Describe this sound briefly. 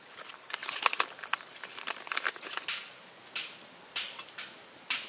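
Irregular clicks and light rustling.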